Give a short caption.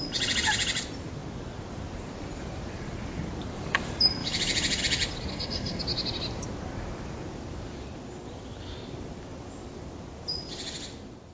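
Forest field recording of songbirds.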